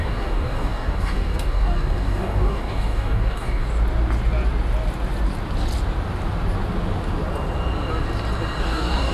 cologne, neusserstrasse, agneskirche, platz - cologne, agneskirche, fahrradmarkt
samstäglicher fahrradmarkt auf platz vor der kirche, morgens - durch lüftungsgitter durchfahrt der u-bahn
soundmap nrw: social ambiences/ listen to the people - in & outdoor nearfield recordings, listen to the people